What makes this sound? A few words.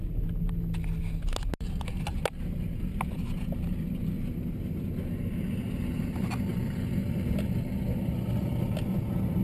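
truck interior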